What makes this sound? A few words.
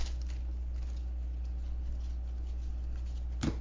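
card pack wrapper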